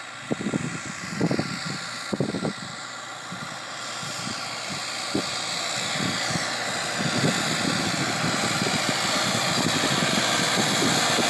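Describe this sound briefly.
New Holland farm tractor's diesel engine running steadily under load as it tows a seed drill.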